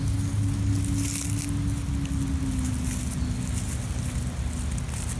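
Baby raccoons rustling through dry leaf litter and grass in a few brief bursts, the clearest about one and a half seconds in, over a steady low engine hum.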